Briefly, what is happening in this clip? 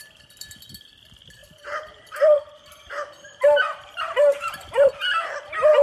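Hound puppies yipping in short, high calls.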